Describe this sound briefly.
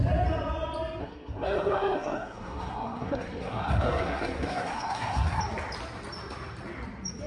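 A basketball bouncing and thudding on an indoor court hardwood-style sports floor during play, with many short knocks and echo from the large hall; players' voices call out over it.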